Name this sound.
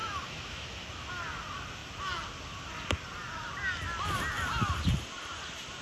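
animal calls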